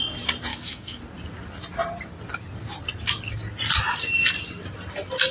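Close-up mouth sounds of someone eating Maggi instant noodles with a fork: soft chewing and slurping broken by scattered sharp wet clicks and smacks, the loudest about three and a half and five seconds in.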